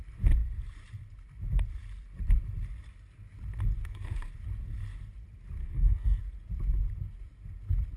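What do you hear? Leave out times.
Dragon boat under paddle.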